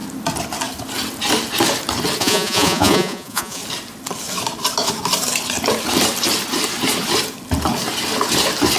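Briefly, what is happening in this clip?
Wire whisk beating thick oat pancake batter in a stainless steel bowl: rapid, continuous clicking and scraping of the wires against the metal, with a few brief pauses.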